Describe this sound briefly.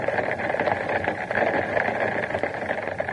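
Steady rain and wind noise on a camera mounted outside a vehicle.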